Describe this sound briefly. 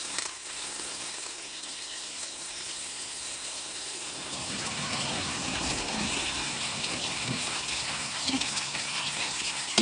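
Water trickling and splashing steadily.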